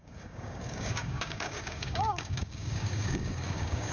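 Skateboard wheels rolling on asphalt with a steady low rumble, broken by several sharp clacks of the board popping and hitting the ground in a flip-trick attempt.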